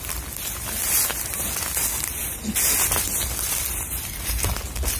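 Footsteps crunching through dry grass and stubble: an uneven rustling crackle with scattered sharp clicks.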